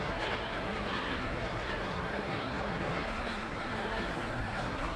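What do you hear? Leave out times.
Twin rear-mounted turbofan engines of a business jet running at taxi power.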